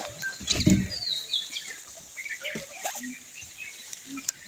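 Birds chirping faintly with short, falling calls, and a low thump about a second in.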